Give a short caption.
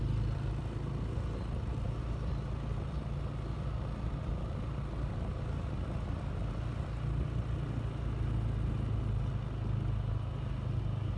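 Motorcycle riding along a road: a steady engine and road noise under heavy wind rumble on the microphone.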